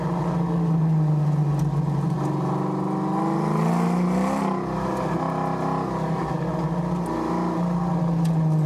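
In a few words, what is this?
car engine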